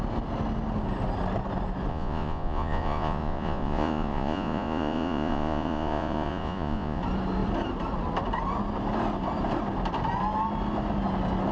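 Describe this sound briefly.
Cross-country rally car's engine running hard at speed over a constant wash of road noise.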